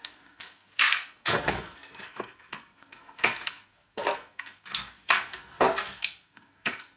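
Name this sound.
drill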